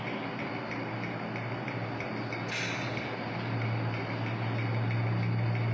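Low steady electrical hum from an ultrasonic skin-scrubber facial machine in use, growing louder in the second half, with one short sharp hiss about three seconds in.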